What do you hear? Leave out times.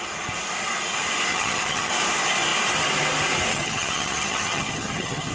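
Steam locomotive exhaust.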